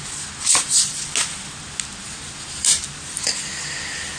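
Tarot cards being handled as one is drawn from the deck and laid on the spread: a few faint, short clicks and soft snaps of card stock, the sharpest about three seconds in.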